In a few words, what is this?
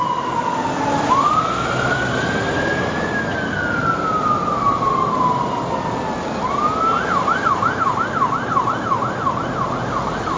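fire engine siren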